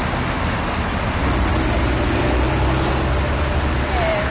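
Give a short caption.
Road traffic noise from cars on a city street, under a loud, steady low rumble.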